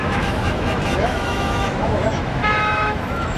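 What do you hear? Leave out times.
Busy street traffic with car horns honking several times, some in quick short beeps, over a steady din of engines and voices.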